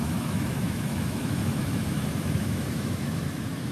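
Water spilling over a dam weir and crashing into the river below: a steady rushing sound, heaviest in the low end.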